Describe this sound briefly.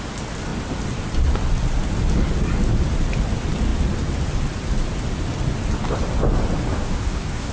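Steady rain falling on an umbrella.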